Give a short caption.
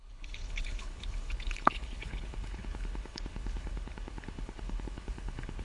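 Water lapping and trickling gently against the edge of a wooden deck.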